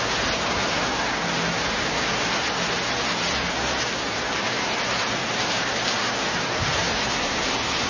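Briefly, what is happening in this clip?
Heavy rain falling steadily in a wind-driven storm.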